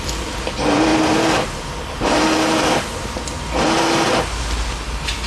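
A person blowing out three long puffs of breath, each under a second, about a second and a half apart, with a faint whistle-like tone in each.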